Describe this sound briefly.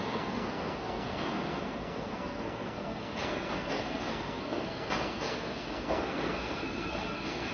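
R160B subway train with Siemens propulsion pulling out of the station.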